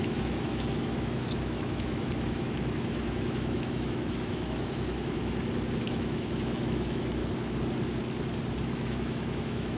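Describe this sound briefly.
The machinery of the steamship SS Alpena running as she passes close by: a steady, loud low hum made of several held tones over a fast low pulsing.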